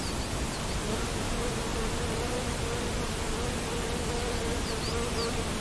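A flying insect buzzing, a steady slightly wavering drone that starts about a second in, over a constant hiss of meadow ambience.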